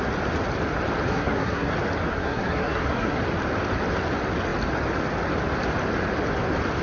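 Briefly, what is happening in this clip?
Fast-flowing canal water rushing past the bank close by, a loud, steady, unbroken rush.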